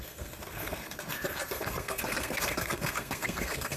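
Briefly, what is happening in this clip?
Footsteps of several runners sprinting on a paved path.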